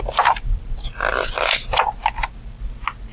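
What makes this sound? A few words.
book pages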